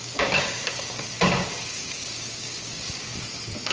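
Porterhouse steak sizzling in melted butter and rosemary in a hot pan as it is basted. A few sharp clinks of a metal utensil against the pan come early, three within the first second and a half, and one more near the end.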